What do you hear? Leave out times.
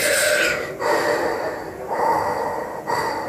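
A boy's slow, breathy hisses, three long breaths in and out, in an imitation of Darth Vader's respirator breathing.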